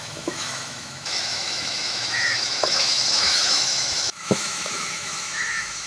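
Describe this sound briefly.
Onions, tomatoes and curry leaves sizzling in oil in an aluminium pan over a wood fire, stirred with a wooden spatula that scrapes and taps the pan.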